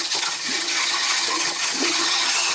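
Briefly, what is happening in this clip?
ROK Coffee Grinder GC, a hand-turned espresso grinder: a few clicks and rattles as its top is handled.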